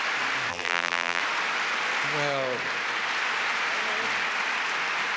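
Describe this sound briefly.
Large hall audience applauding steadily throughout.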